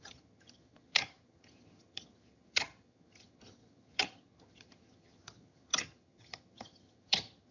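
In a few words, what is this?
slime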